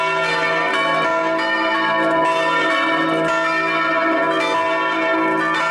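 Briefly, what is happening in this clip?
Several bronze church bells swinging and ringing together in a continuous peal, heard close up inside the bell chamber. Many clapper strokes overlap with the bells' long ringing tones. The bells are swung by motor-driven chain wheels.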